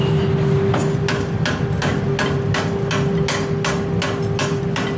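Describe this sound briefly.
Belt-driven mechanical power hammer pounding a red-hot steel blank in a die.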